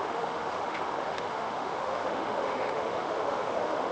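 Steady outdoor background noise, an even hiss, with a few faint light clicks.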